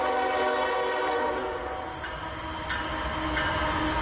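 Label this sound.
freight train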